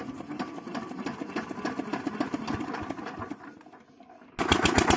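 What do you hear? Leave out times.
Topland 5 HP single-cylinder engine on a water pump set being hand-cranked.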